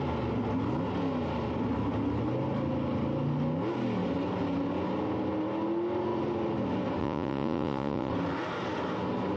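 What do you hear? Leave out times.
Two A/Gas gasser drag cars, one a 1955 Chevy, idling and revving loudly at the starting line, their engine pitch held and stepped up and down.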